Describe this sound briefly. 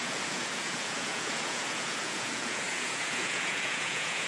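Stream water rushing and splashing steadily through the gaps between boulders.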